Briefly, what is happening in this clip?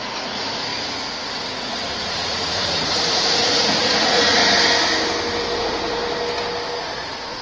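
Traffic on a rain-soaked street.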